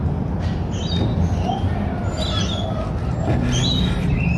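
Birds chirping in short high calls every second or so in the background, while a chef's knife slices through a roast chicken roll on a wooden chopping board, with a soft knock of the blade about three and a half seconds in.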